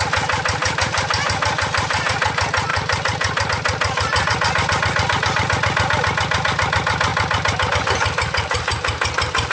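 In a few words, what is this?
hand tractor engine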